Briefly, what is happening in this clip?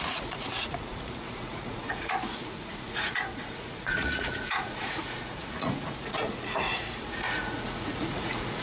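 Repeated small metallic clinks and ticks of steel parking brake cable ends and their clips being handled and knocked together, some with a brief ring.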